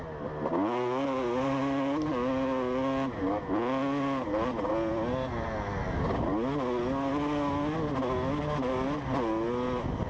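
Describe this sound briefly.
Honda CR250 single-cylinder two-stroke motocross engine ridden hard. It revs up through the gears again and again, rising and falling in pitch, with brief drops each time the throttle is shut for a corner.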